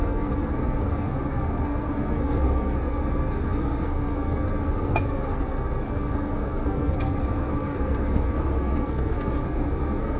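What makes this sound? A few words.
truck engine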